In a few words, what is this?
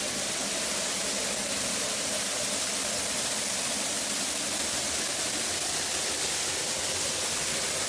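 waterfall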